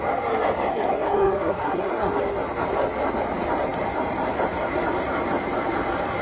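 Tinplate model trains running on the layout's track: a steady whirring and rattling of motors and wheels. A few short tones come in the first couple of seconds.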